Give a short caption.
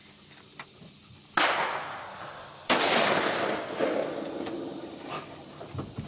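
A duck call blown in four short quacks, the last one dropping in pitch.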